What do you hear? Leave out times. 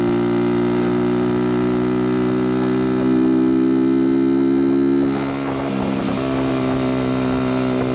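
Kawasaki Z125's 125cc single-cylinder four-stroke engine running through an aftermarket Delkevic exhaust while riding at cruising speed.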